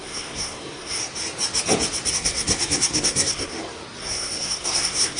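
Black coloured pencil shading back and forth on drawing paper: a faint, rapid, even scratching of about ten strokes a second, which starts about a second in and breaks off briefly about three and a half seconds in.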